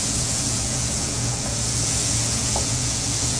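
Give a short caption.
Flour-dredged veal cutlets sizzling as they fry in hot olive oil in a skillet, over a steady low hum.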